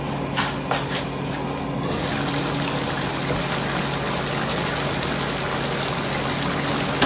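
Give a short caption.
Pot of sweet potato leaf stew in palm oil and peanut sauce simmering with a faint steady bubbling hiss, over a steady low hum.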